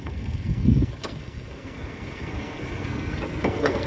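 Car bonnet being opened by hand: a dull thump about a second in, a sharp click just after, and more clicks near the end as the bonnet is unlatched and raised, over a low steady rumble.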